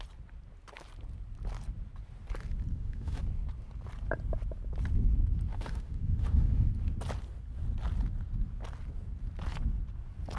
Åre, Sverige - Åreskutan top
Walking downhill on a stony trail. I think we´re on the north side of the mountain top. Going down. Windy. Walking with the clouds. Many people going up and down here, all the time. Even in winter, but then with skis. Good for the balance. Landscape is vast. Norway must be there in the far. A border somewhere. We´re going down. It was a nice tour. Now listening back to a part of that climbing down. I feel the texture of the trail, stones and a little bit muddy here and there. It is many different flowers up here. No fields of flower, but they find their spots. And lichens on the stones and moss in between them. Snow too, in the middle of summer. It´s warm when the wind is not blowing. We´re not far from the gondola lift now. We made it before they close.